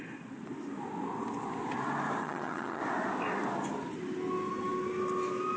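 A passing road vehicle, its noise swelling to a peak about halfway through and then easing off, with a faint steady hum near the end.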